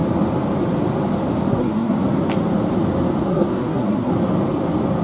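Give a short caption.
Steady low background rumble.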